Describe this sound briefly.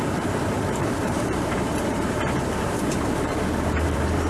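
Car running through town, heard from inside the cabin: a steady low engine hum and road noise.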